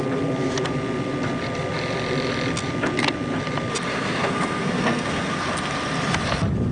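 Wind buffeting the microphone over a steady low engine rumble, with a thin steady whine and a few clicks. The higher hiss cuts off abruptly near the end.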